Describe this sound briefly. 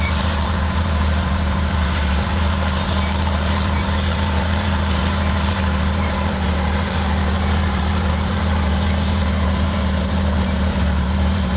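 Caterpillar 633 scraper's heavy diesel engine running at a steady, unchanging pitch as the machine works across the dirt.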